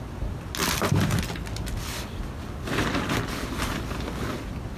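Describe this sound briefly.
Plastic bag of potting mix rustling and crinkling as it is handled, with potting soil scooped and dropped into a plastic pot. Irregular rustles.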